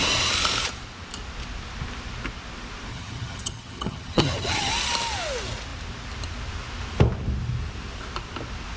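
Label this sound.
power drill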